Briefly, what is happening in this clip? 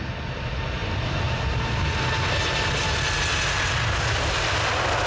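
Four-engine Boeing 747 freighter's jet engines at takeoff thrust during the takeoff roll and rotation. The sound grows much louder as the aircraft approaches and passes.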